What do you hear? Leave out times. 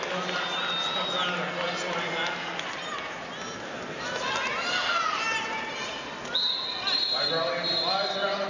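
Voices and shouting from the crowd and skaters echo in a large hall.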